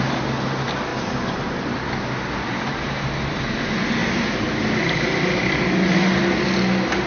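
Willpex WP653 household sewing machine running steadily, its motor humming as it sews a blind hem stitch test on a folded fabric hem.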